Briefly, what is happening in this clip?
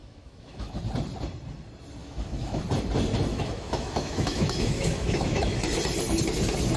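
A train passing close by, its wheels clicking over the rail joints.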